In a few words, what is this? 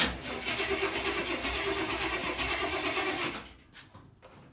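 car engine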